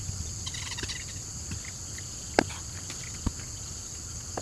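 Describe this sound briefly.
Steady chorus of insects in a tropical clearing, with short bird chirps now and then. Scattered sharp clicks and light knocks come from hand digging in the soil close by.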